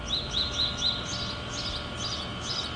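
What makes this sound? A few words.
bird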